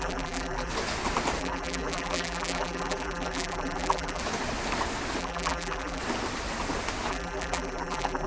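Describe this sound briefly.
Steady rain falling, with many individual drops ticking on a surface.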